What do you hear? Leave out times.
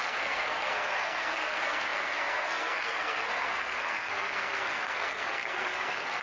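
People applauding steadily in a sports hall: continuous clapping with no break.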